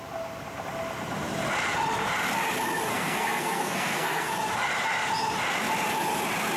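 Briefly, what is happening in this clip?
Level-crossing warning bell ringing in a steady repeating pattern.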